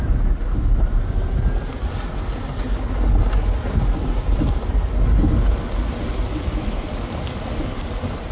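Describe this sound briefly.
Wind buffeting the camera microphone outdoors.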